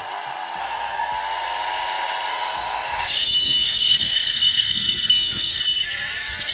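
Small foam RC airplane's electric motor and propeller whining at high throttle through the hand launch and climb. The pitch rises slightly over the first few seconds, then shifts to a higher whine about three seconds in.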